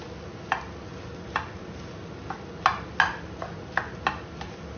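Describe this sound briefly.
Plastic spatula knocking and scraping against a nonstick wok while stir-frying fried rice, irregular sharp taps, sometimes in quick pairs, over a steady sizzle from the pan.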